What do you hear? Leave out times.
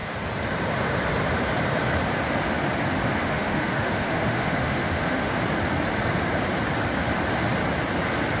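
Rushing glacial-meltwater mountain stream.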